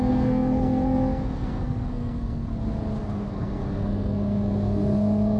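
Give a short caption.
Simulated sports-car engine and exhaust sound from a car-sound app, following a car driven at moderate throttle.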